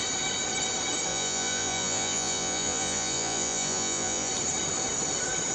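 Borneo rainforest cicadas singing: a steady, unbroken drone of several held tones over a hiss.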